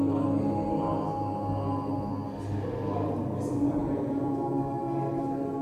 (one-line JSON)
{"title": "Bohicon, Bénin - village souterrain d'Agongointo-Zoungoudo", "date": "2016-11-08 13:33:00", "description": "concert dans le village souterrain d'agogointo", "latitude": "7.18", "longitude": "2.07", "altitude": "165", "timezone": "GMT+1"}